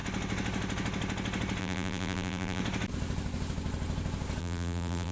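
Inboard engine of a small wooden fishing boat running steadily under way, with a rapid, even beat and a steady low hum. It starts abruptly just after a brief break at the very start.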